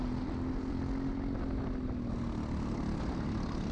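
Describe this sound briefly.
Briggs & Stratton LO206 four-stroke single-cylinder kart engine at race speed, heard onboard.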